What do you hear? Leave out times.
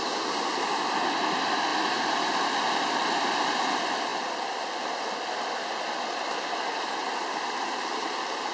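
Swollen forest stream in spate after a heavy downpour, its muddy floodwater pouring over a small waterfall and rushing along the channel in a steady noise.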